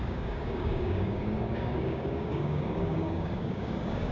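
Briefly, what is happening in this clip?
Melbourne electric trams on street track. First a tram's motor whine rises in pitch as it pulls away.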